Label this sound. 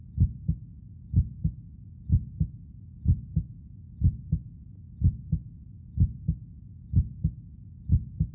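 heartbeat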